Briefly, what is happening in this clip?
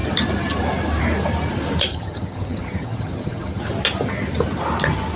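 Close-up eating sounds: fingers dipping into a small glass bowl and food taken by hand into the mouth, with about four sharp clicks and smacks.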